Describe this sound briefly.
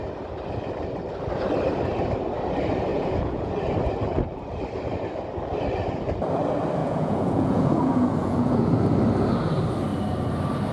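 A railtour train of coaches running past a station platform.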